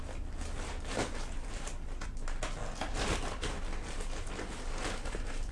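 Rustling and crinkling of a cross-stitch project and its fabric being handled and pulled out, irregular throughout, with a small knock about a second in.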